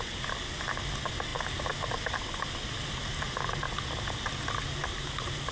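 Underwater sound from a camera towed on a trolling line: a steady low rumble and hiss of water rushing past, dotted with many irregular small clicks and ticks.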